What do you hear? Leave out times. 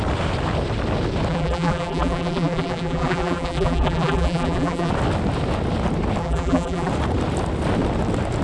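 Car driving: a steady low rumble of road and wind noise that holds at an even level with no breaks.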